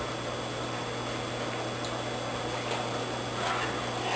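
Room tone: a steady hiss with a low hum, and a couple of faint, brief soft sounds near the end.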